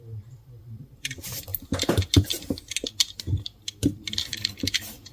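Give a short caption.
Light clicks and rustles of hands handling small 1/64-scale diecast model cars and setting them down on a plastic diorama base.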